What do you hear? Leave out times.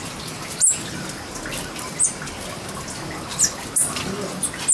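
Small birds chirping.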